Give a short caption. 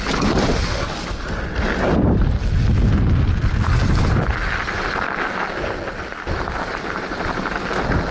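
Mountain bike descending a dirt forest trail at speed.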